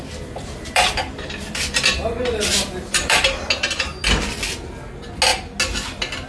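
Steel socket wrench clinking and scraping on the exhaust header nuts of a Yamaha FZ25, a few sharp metallic clinks a second or two apart as the header is unbolted.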